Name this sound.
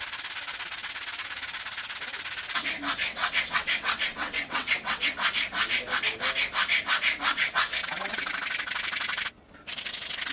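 sandpaper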